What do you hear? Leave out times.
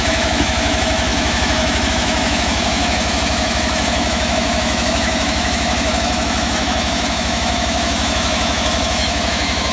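Vertical sawmill band saw running steadily while cutting mahogany, its drive giving an even, engine-like drone.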